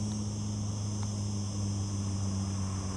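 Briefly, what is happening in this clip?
Car engine idling close by, a steady low hum.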